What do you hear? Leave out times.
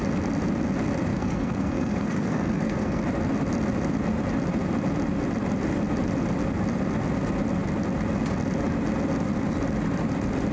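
Airbus A320-200's jet engines and a steady rumble heard from inside the passenger cabin as the airliner rolls along the runway. The drone holds level, with no rise or fall.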